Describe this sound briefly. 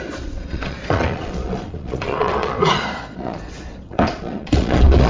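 An old tyre being levered off a Onewheel Pint's wheel hub.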